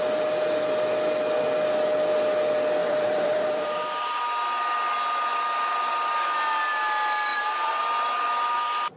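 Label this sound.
router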